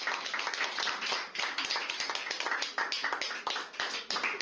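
Audience clapping and applauding, the dense clapping thinning into scattered claps toward the end.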